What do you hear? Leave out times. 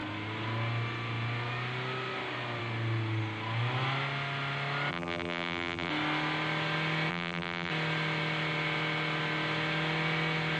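Toyota Innova engine held at raised revs during an exhaust carbon-cleaning treatment, running smoky.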